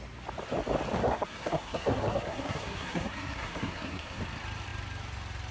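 Motorcycle engine running in street traffic, heard from the pillion seat. Through the first half it is louder and uneven; after that it settles into a steady low hum.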